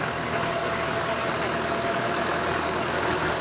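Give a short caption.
Tractor engine running steadily while the tractor works its rotary implement through tall dry grass, growing louder as it approaches and passes close by.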